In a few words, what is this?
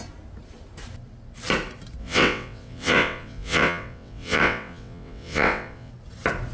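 tap water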